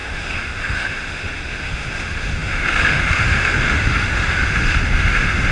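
Skis sliding on packed snow, a steady hiss that gets louder about two and a half seconds in, with wind rumbling on the microphone.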